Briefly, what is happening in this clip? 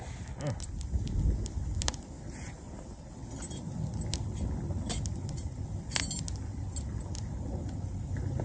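Handling sounds at a small folding wood-burning camp stove: scattered clicks and crackles of sticks and light metal clinks from the steel cup and a metal tool, over a steady low rumble.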